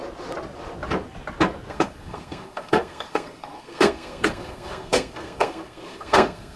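Sharp knocks on wood at an uneven pace, roughly one or two a second, growing louder from about three and a half seconds in.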